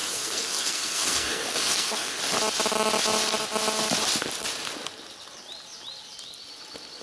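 Tall grass rustling and footsteps squelching on wet ground, with a brief pitched sound in the middle. About two-thirds of the way through it quietens, and a bird chirps faintly a few times.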